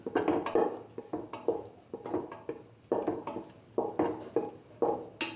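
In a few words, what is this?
spatula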